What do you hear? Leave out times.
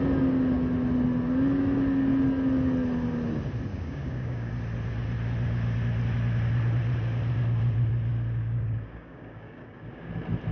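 Personal watercraft engine running steadily at cruising speed.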